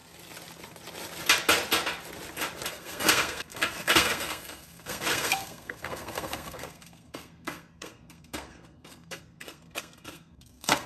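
Frozen mixed vegetables poured from a plastic bag onto a parchment-lined metal baking sheet, the hard frozen pieces clattering and rattling densely for several seconds. Then scattered single clicks as pieces settle, with one louder knock near the end.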